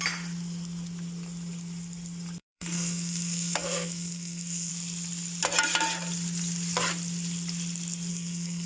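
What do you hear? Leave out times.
Onions and marinated shrimp sizzling as they fry in oil in a pan, a steady hiss broken by several short gaps.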